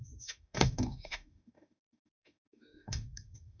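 Pokémon trading cards being handled and laid down on a table: a few sharp clicks as cards are flicked through and set down, the loudest about a second in.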